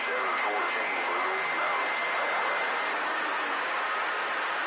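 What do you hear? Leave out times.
CB radio receiver hissing with steady band static between transmissions.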